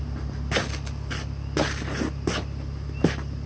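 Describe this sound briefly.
Work boots stepping and scuffing across a concrete pad in a handful of irregular footfalls, over a steady low hum.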